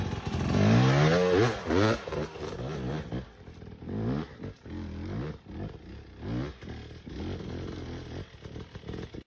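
Enduro dirt bike engine revving up and down in repeated bursts, its pitch rising and falling every second or so, as the rider climbs a steep rocky slope. It is picked up by a phone's microphone from below, and cuts off abruptly near the end.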